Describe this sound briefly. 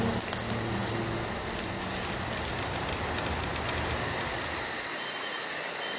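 Crickets chirping in a steady, evenly pulsing high trill, a night forest ambience.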